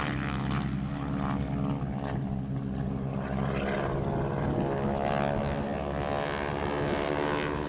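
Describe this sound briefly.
Piston engines of two propeller-driven aerobatic planes droning overhead while they fly loops.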